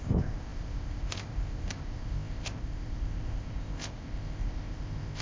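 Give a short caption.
About eight sharp, faint clicks at irregular intervals over a steady low hum.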